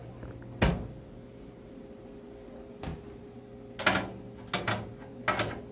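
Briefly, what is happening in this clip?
Metal trays of a COSORI food dehydrator being handled and slid into its rack: sharp clicks and knocks with a few longer scraping slides.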